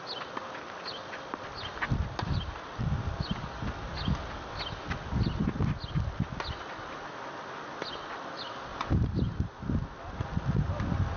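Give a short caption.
Tennis rally on a hard court.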